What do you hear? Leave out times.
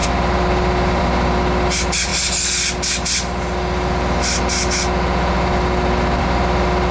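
A compressed-air blow gun blows out the parts and jets of a Solex carburetor, clearing gunk softened by carburetor cleaner. It comes in a string of short hissing blasts.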